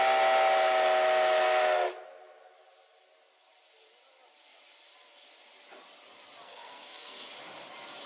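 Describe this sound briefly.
Steam whistle of the D51 200 steam locomotive, sounded as its departure signal.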